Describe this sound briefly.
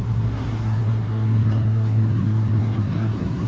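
Heavy diesel engines of a dump truck and a paving machine running with a steady deep hum.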